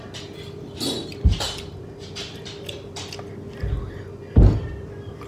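Scattered light knocks and rustles, with one loud thump about three-quarters of the way through, over a faint steady hum.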